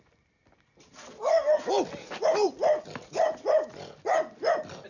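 A dog barking over and over, about two or three barks a second, starting about a second in.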